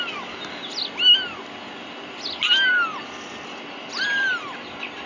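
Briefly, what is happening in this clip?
A very young kitten, its eyes only recently open, mewing over and over.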